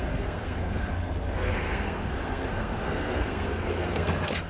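Steady low rumble, with a sharp click about four and a half seconds in as the pickup's door handle is pulled and its latch releases.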